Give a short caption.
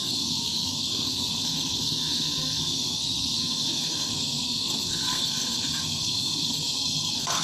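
An LPG brazing torch, boosted with compressor air, burning steadily with a continuous hiss. A few sharp clicks are heard as a thin metal rod stirs and taps inside the steel bowl.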